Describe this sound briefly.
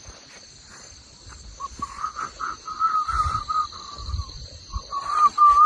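Insects buzzing in a steady high-pitched drone.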